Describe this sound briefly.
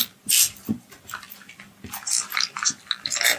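Wrapping being torn and crinkled as a new oracle card deck is unwrapped by hand.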